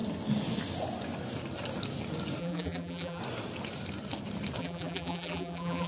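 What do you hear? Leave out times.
Several puppies lapping and slurping soft, wet food from a metal plate: a steady run of small wet smacks and clicks.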